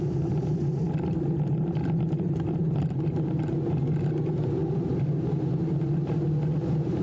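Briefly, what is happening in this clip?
TOSEVEN DM01 mid-drive e-bike motor humming steadily while riding at an even pace, mixed with tyre and wind noise.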